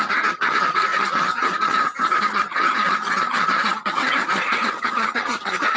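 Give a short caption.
A shed full of caged laying ducks quacking continuously in a dense, overlapping clamour.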